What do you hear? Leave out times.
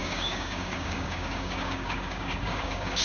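Silage packing machines running with a steady hum, broken by loud bursts of hiss.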